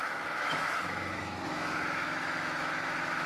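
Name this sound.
tractor engine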